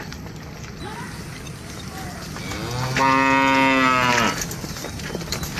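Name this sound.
cow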